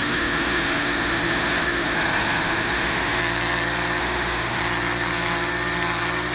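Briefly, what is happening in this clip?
Gas string trimmer engine running at speed as it cuts grass and edges along a concrete walk.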